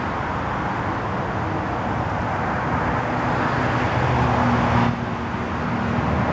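Steady motor-vehicle noise: an engine hum under a constant rushing haze. The hum strengthens briefly about three and a half to four and a half seconds in, and the level dips for a moment just after.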